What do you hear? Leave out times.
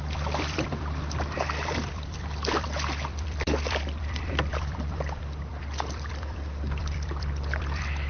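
Hooked sheepshead thrashing and splashing at the surface beside a kayak as it is brought in, with knocks on the hull.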